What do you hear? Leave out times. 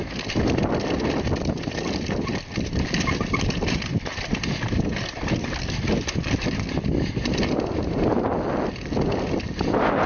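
Downhill mountain bike ridden fast over a dirt and gravel trail: tyres rolling and crunching, with constant rattles and knocks from the bike over bumps, and wind buffeting the microphone.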